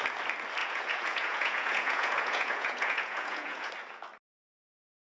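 Audience applauding, a dense run of many hands clapping that cuts off suddenly about four seconds in.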